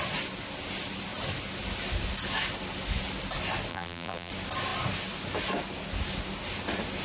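A cooking utensil scraping and stirring food in a frying pan on the stove, in short strokes about once a second, over a faint steady frying sizzle.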